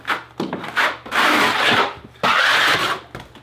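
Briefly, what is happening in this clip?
Steel trowel scraping thin-set mortar over a plywood subfloor in repeated back-and-forth strokes, the flat back of the trowel burning a first thin layer into the wood.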